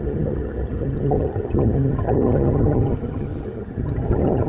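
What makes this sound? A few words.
underwater bubbles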